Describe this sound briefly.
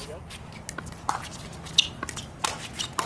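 Doubles pickleball rally.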